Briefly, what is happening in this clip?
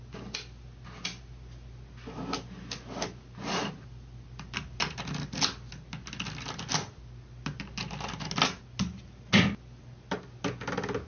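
Small neodymium magnet balls (Neocube) clicking and snapping together as they are pressed into blocks and stacked, in irregular sharp clicks and short rattling clusters.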